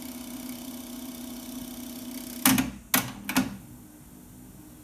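TEAC V-615 cassette deck's tape transport: a steady motor whirr, then about two and a half seconds in three sharp mechanical clicks half a second apart as the mechanism switches into play.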